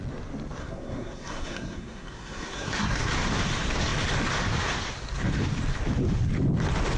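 Skis sliding and turning through snow on a fast descent, a hissing rush mixed with wind buffeting the microphone; it grows louder about three seconds in.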